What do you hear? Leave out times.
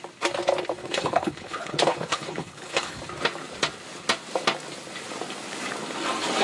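Fresh okra pods tumbling from a tray into a large metal basin.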